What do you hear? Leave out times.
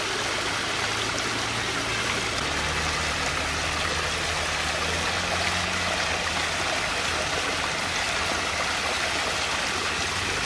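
Water rushing and gurgling steadily as it swirls down into a whirlpool vortex.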